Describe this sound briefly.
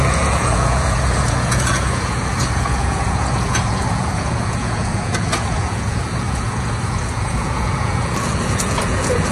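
Eggs frying in a large wok at a street-food stall: a metal spatula clicks and scrapes against the pan, over a steady low rumble.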